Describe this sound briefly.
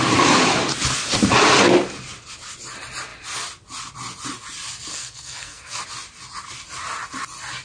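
Graphite pencil scratching and rubbing across cheap spiral-bound sketchbook paper in many short strokes.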